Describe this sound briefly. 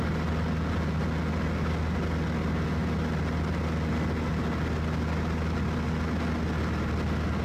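Light high-wing propeller aircraft in level flight, heard from inside the cabin: the engine and propeller make a loud, steady drone at an unchanging pitch.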